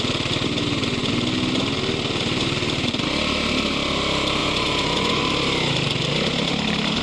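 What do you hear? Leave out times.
Dirt bike engine heard from the rider's own bike, its pitch rising and falling over and over with the throttle while riding a rough trail. Under it there is a continuous rushing noise.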